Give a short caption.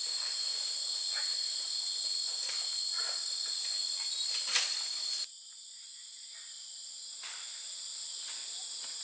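A steady chorus of shrilling insects.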